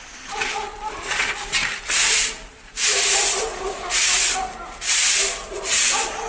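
An animal calling again and again, about once a second, louder from about two and a half seconds in.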